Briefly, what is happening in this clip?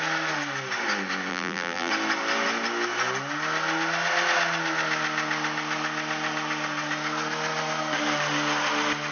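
Honda CBR1000RR's inline-four engine held at high revs for a burnout, the rear tyre spinning against the ground with a loud hiss.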